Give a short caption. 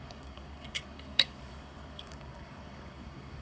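A person chewing a mouthful of food, with a few sharp clicks.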